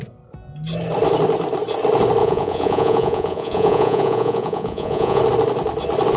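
Motor-driven antique Singer sewing machine stitching fabric at speed, with a brief pause just after the start before it runs on steadily. This is a test run after its timing was adjusted to cure skipped stitches.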